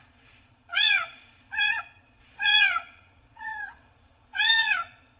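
Young kitten meowing loudly and repeatedly, about six high calls roughly a second apart, each rising then falling in pitch: a kitten crying for its mother.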